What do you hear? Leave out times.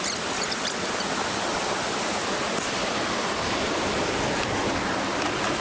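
Steady rush of a large whitewater rapid: an even, loud hiss of water pouring down a steep boulder drop.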